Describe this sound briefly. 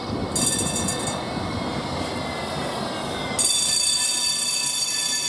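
Škoda 26T low-floor tram rolling past on street track with a steady rumble, and two spells of high-pitched squealing.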